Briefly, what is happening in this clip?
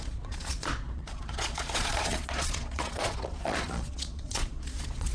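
Foil trading-card pack wrappers of Donruss Elite football packs crinkling and tearing as they are opened by hand, in irregular bursts.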